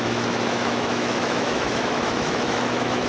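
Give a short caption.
Motorcycle engine running under way.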